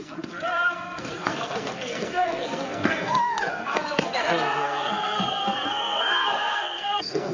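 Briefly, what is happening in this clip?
Indoor floorball game sounds: players' voices calling out over the clatter of sticks, ball and shoes on the court.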